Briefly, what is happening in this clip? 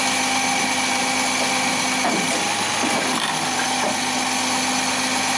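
2003 International 4400 bucket truck's diesel engine running steadily.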